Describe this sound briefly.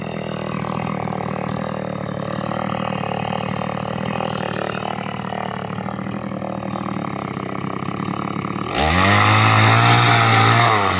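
Stihl two-stroke chainsaw running at full throttle, its pitch wavering slightly as it cuts a timber beam.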